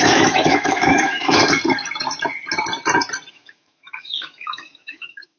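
Water poured from a glass jug into a large glass jar already partly full of water, a splashing pour that thins out about three seconds in to a few scattered drips and trickles.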